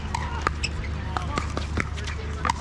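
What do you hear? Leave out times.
Pickleball paddles striking plastic balls: scattered sharp pops from several courts at once, over a steady low hum.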